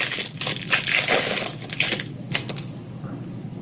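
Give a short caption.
Foil wrapper of a 2018 Bowman Draft card pack crinkling as it is handled and opened.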